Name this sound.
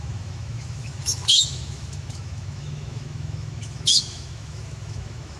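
monkey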